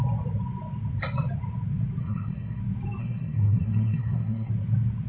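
Steady low rumble of street traffic, with a single sharp tap about a second in as a spoon knocks against a plastic cup while chocolate powder is scooped.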